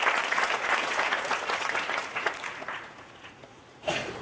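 Audience applauding, many hands clapping, fading out about three seconds in. Near the end the background noise jumps up suddenly.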